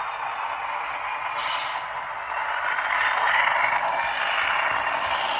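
HO-scale ScaleTrains ET44AC model locomotive running at high throttle, its ESU LokSound decoder playing GE diesel engine sound through a small onboard speaker, mixed with the rolling noise of its wheels on the track. The sound gets louder about two seconds in as the locomotive runs close by.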